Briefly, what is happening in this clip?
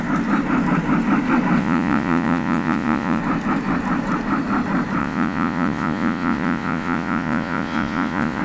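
O-gauge model Chesapeake & Ohio steam locomotive running on three-rail track, with a fast, steady rhythmic chuffing over a constant rumble of its wheels on the rails.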